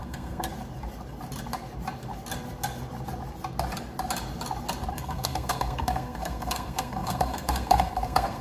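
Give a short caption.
Wire whisk stirring chocolate into hot mirror glaze in a stainless steel saucepan.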